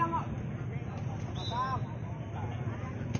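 Scattered voices of people around the court calling out in short phrases, a few seconds apart, over a steady low hum.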